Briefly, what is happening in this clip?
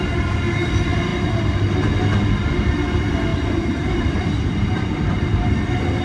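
Container wagons of a long intermodal freight train rolling steadily past on the near track: a continuous wheel-on-rail rumble with faint steady high tones over it.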